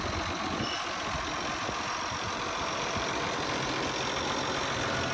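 Engine of a large vehicle idling steadily. Its low hum weakens about half a second in and grows again near the end.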